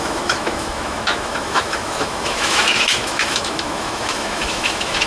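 Light metal clicks and taps as a metal diverter plate is set down onto a car's intercooler and its mounting brackets, with a small cluster of louder taps about two and a half seconds in.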